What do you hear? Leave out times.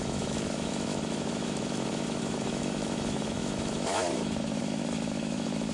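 Small two-stroke engine of a radio-controlled buggy running at a steady, constant pitch.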